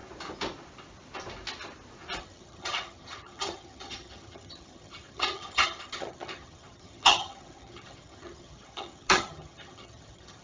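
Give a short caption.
Irregular clicks, taps and light knocks of a network device being handled and fastened into a metal 12U open-frame rack, its mounting ears and screws meeting the rack rails.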